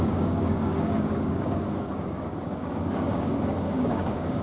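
Steady low rumble of a coach bus's engine and road noise, heard inside the cabin while the bus drives on a wet road.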